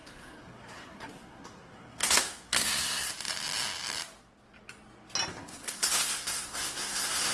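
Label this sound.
welder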